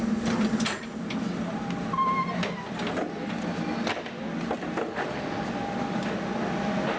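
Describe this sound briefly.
Tram running.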